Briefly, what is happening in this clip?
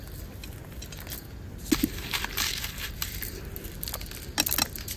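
Dried corn kernels being stripped off the cob by hand and falling onto the ground.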